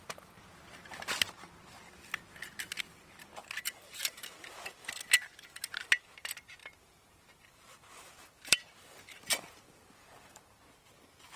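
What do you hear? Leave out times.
Metal buckles and fittings clinking and clicking as gear is handled and pulled out of a waxed-canvas backpack.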